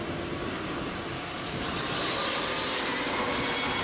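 Garuda Indonesia Airbus A330-900 jet airliner on landing approach, its two turbofan engines making a steady rush. The rush grows louder about two seconds in, as a high engine whine comes through.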